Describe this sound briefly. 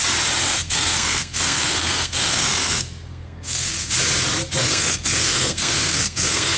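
Central Pneumatic gravity-feed paint spray gun hissing in repeated trigger pulls as it sprays paint.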